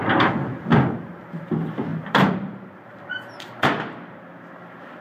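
A wooden drawer sliding shut with a rough scrape, then three sharp slams about a second and a half apart as the back of the pickup is shut up.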